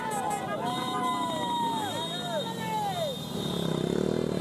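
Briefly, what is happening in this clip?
A slow procession of many motorcycles and scooters riding past, engines running under a crowd of people shouting, with horns sounding.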